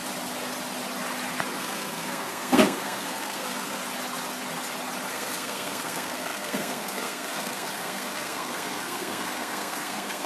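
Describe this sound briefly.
Steady bubbling and rushing of water in aerated aquarium tanks, with a steady hum underneath.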